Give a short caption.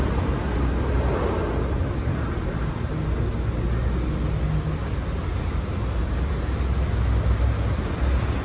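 Traffic rumbling steadily through a rock road tunnel: cars and a small truck idling and creeping past close by, their engine noise echoing off the rock walls.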